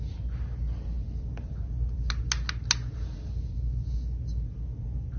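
Steady low room hum, with a quick run of sharp clicks a little over one and a half seconds in.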